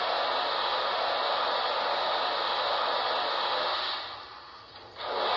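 Lionel Legacy brass hybrid 4-4-0 model steam locomotive's onboard sound system playing its blowdown effect: a loud steam hiss about four seconds long that fades out, then a second hiss starting about a second later.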